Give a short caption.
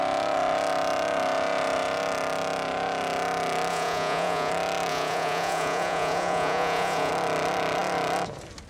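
Off-road pickup truck's engine revving up and held at high revs under heavy load as it tows a heavy forklift through dirt.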